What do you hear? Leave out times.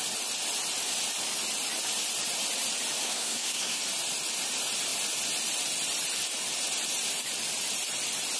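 Very heavy rain pouring down, with water streaming off the edge of an awning; a loud, steady hiss.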